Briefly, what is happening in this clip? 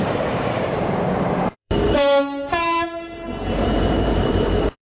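A run of separate short recordings of British trains sounding their horns as they pass, with the noise of trains running on the rails between the blasts.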